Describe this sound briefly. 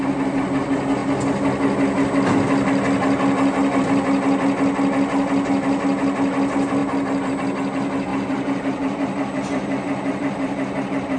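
Automatic napkin paper folding machine running at production speed: a steady mechanical hum with a fast, even rhythmic clatter from the folding and transfer mechanism.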